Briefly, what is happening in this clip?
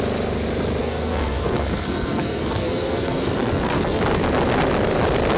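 Riding motorcycle heard from its own mounted camera.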